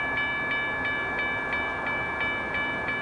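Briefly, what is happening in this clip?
Metra commuter train approaching and rolling past the station platform.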